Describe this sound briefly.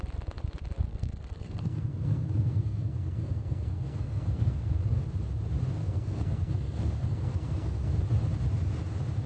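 Wind buffeting the microphone, with rain.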